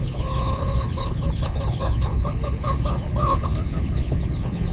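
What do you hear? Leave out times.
Hens clucking, with two long, quivering drawn-out calls.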